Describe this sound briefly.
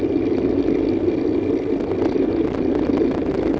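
Steady road and engine noise of a moving vehicle, even throughout.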